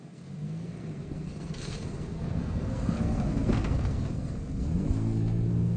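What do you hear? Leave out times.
1998 Dodge Avenger driving past on a dirt track.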